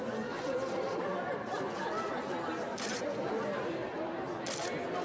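Photographers' camera shutters firing in short rapid bursts, most clearly about three seconds in and again near the end, over the steady chatter of a press line.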